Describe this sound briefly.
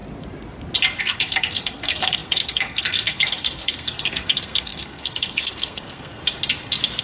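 Soy meat deep-frying in hot oil.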